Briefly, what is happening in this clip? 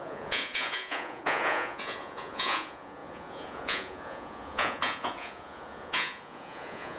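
Metal sand-casting mould flasks and tools clanking and knocking together as they are handled, in many sharp, irregular strikes.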